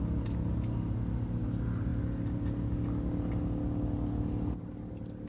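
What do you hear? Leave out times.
A person biting and chewing fried chicken.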